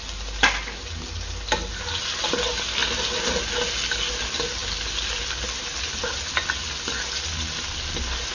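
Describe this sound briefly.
Onion, garlic and tomato wedges sizzling in hot oil in a pot.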